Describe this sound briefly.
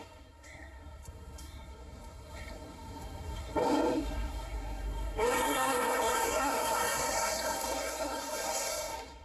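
Diesel freight locomotive horn sounding the grade-crossing signal: two long blasts, a short one.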